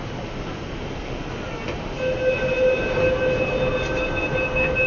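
MTR Tuen Ma line train's door-closing warning, heard from inside the carriage over a steady hum of train and station ambience: a rapid beeping tone starts about two seconds in and keeps going, signalling that the doors are about to shut.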